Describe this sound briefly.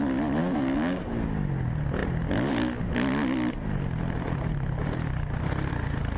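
MX1 motocross bike engine revving hard, its pitch climbing and falling again and again as the rider races, heard loud from the rider's helmet camera.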